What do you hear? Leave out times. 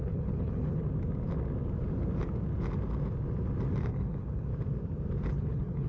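Wind rushing over a bike-mounted GoPro's microphone on a fast road-bike descent: a loud, steady low rumble.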